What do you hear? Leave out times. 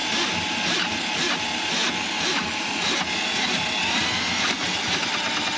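Electric drain-cleaning machine running steadily, its motor spinning the cable into a plugged kitchen sink drain, with regular knocking throughout.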